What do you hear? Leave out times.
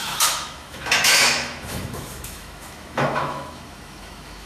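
Knocks, clunks and a brief scraping rush from wooden cabinet parts being handled and fitted.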